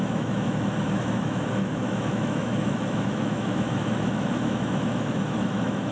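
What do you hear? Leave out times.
A light airplane's engine and propeller drone steadily inside the cockpit during an instrument approach.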